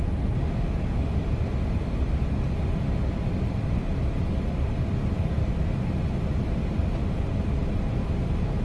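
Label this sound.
airliner cockpit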